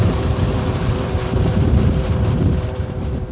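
LMC Sprite tracked snowcat's engine running steadily with a low rumble and a faint steady drone as the machine plows through snow drifts. Wind buffets the microphone.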